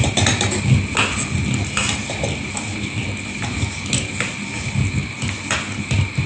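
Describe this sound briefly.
Metal log burner fan being handled and screwed back together: irregular small metallic clicks, taps and scrapes of a screwdriver against screws and the fan's metal body and blades.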